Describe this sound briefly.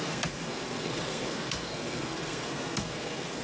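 Rushing water of a stream and small waterfall, a steady hiss that slowly grows louder, broken by a few sharp clicks.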